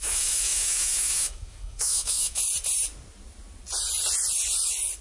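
Aerosol spray paint can spraying in bursts: a long spray, then about four short quick puffs, then another long spray.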